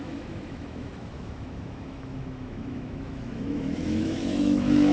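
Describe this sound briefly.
Street traffic with engines running.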